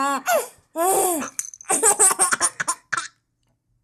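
Six-month-old baby laughing: a wavering, drawn-out laugh, another long one, then a run of quick short bursts that stops about three seconds in.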